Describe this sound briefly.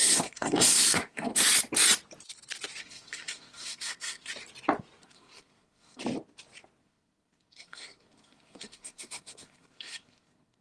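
Hand work on metal chainsaw parts: scattered scraping, rubbing and small clicks.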